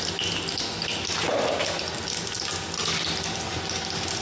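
Hot oil sizzling and crackling as aloo bondas (gram-flour-battered potato balls) deep-fry in a pan, with a single metal clink about a second in.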